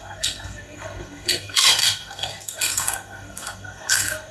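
Crisp papad being bitten and chewed: a string of sharp crunches, the loudest a little under two seconds in.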